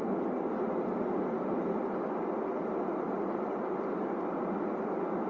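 Steady cabin noise of a jet airliner in flight, heard from inside the cabin: an even, unchanging noise of engines and airflow.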